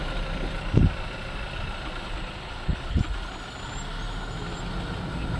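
Vehicle engine idling with a steady low rumble, with a few short low thumps about half a second in and again around two and a half seconds in.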